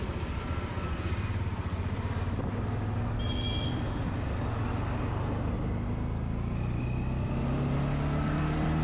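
Bajaj Dominar motorcycle's single-cylinder engine running while riding, with wind and road noise; the engine pitch rises over the last few seconds as the bike speeds up.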